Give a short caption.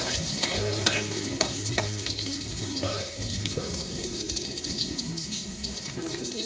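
Chopped garlic and ginger sizzling in hot oil in a wok, with a spatula scraping and clicking against the pan as it stirs.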